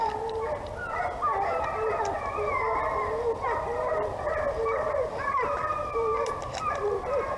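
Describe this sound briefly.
A pack of hunting hounds baying and howling on a deer chase, many voices overlapping without a break.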